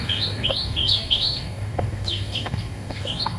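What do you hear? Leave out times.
Birds chirping constantly in quick, short, high notes.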